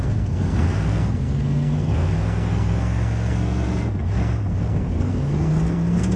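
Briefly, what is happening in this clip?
V8 engine of a 4x4 autocross truck heard from inside the cab, revving up and falling back over and over as it is driven hard around a dirt track, with many short knocks and rattles.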